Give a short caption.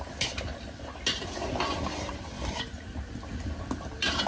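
A metal ladle in an aluminium pot of water as raw duck pieces are added and stirred: scattered sharp clinks of metal on metal, a dozen or so, with soft watery splashing between them.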